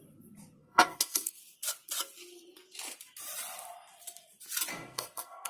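Steel mason's trowel scraping and tapping cement mortar and bricks during bricklaying: a sharp clink a little over half a second in, then a series of scrapes and knocks.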